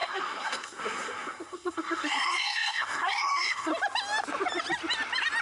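African wild dogs at a freshly killed duiker, giving a chorus of short high-pitched twittering chirps and squeals. Two longer, louder arched squeals come about two and three seconds in.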